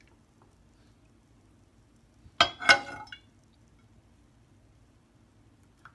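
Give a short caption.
A metal ladle clinking and scraping against a metal saucepan as liquid is scooped and poured into a plastic ice-lolly mould.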